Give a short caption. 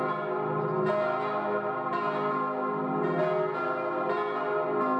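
Church bells from a four-bell ring cast in 1897 by the Rüetschi foundry of Aarau, tuned c', e-flat', f' and a-flat', swinging and ringing together in a continuous peal. The strikes overlap so that the bells hum on without a break.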